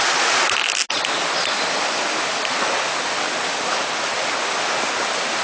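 Steady rushing of a mountain valley stream, with a few sharp clicks and a momentary gap in the sound about half a second in.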